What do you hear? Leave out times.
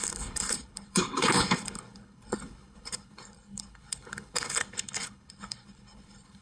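Foil booster-pack wrappers being torn open and crinkled.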